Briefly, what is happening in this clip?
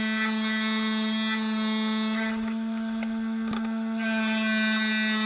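Lapidary trim saw running with a steady pitched motor hum as its thin sintered diamond blade cuts into a septarian nodule, with a hiss of blade on stone.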